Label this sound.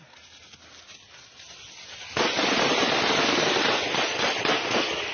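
explosion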